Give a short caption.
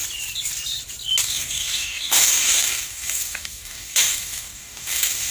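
Machete chopping through sugarcane stalks: about five sharp strikes at uneven intervals, with dry cane leaves rustling between them.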